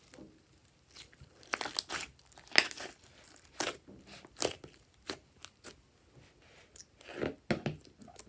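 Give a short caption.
Hands kneading, stretching and pressing foamy slime, giving irregular sharp crackles, pops and sticky tearing sounds.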